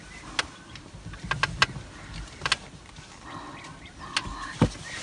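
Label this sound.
clicks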